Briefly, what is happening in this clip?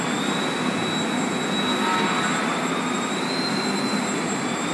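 The electric motor and propeller of a 150 g depron Yak-54 indoor aerobatic model plane, running with a steady high whine as it hovers nose-up. The pitch wavers slightly up and down with the pilot's throttle corrections that hold the hover.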